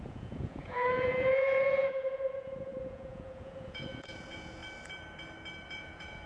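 Narrow-gauge steam locomotive's whistle sounding one short blast about half a second in. From about three and a half seconds in, a steady high-pitched tone follows.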